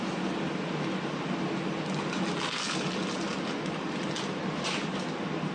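Two brief rustles from a red velvet cake layer being handled and set down on a plate, one about two and a half seconds in and a shorter one about four and a half seconds in, over a steady background hiss.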